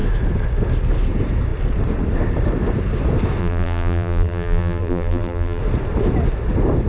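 Wind rushing over the microphone of a GoPro Hero9 Black on a moving bicycle, mixed with the rumble of the ride on the street, a steady low noise.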